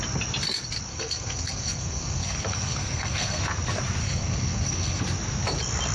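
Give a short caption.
A steady high drone of insects in the bush over a low rumble.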